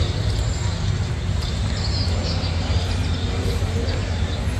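Steady low background hum with no distinct event standing out.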